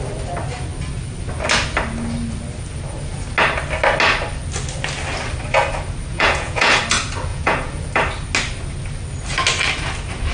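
Scattered light clicks and taps of wire connectors and plastic parts being handled at the neck of a CRT television picture tube, about a dozen in all, over a faint steady hum.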